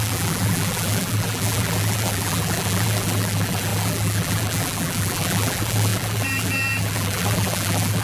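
A boat engine running with a steady low hum, under wind and water wash. About six and a half seconds in, a brief high-pitched double tone sounds.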